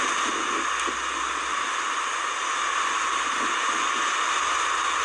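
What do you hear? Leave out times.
Steady faint outdoor hiss, like distant rushing water or air, with slow swells in level and no distinct events.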